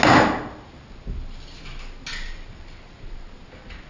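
A bow shot: the bowstring released, then about a quarter second later the arrow striking the target with a loud, sharp hit that rings away over about half a second. Quieter rustling and light knocks follow.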